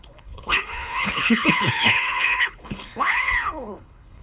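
A cat meowing twice: one long wavering call of about two seconds, then a shorter call that rises and falls.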